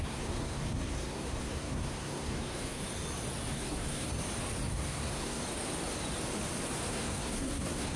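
Outdoor forest ambience by a pond: a steady even hiss with a low rumble under it. About two and a half seconds in, a high steady buzz joins, and faint short high chirps repeat less than a second apart throughout.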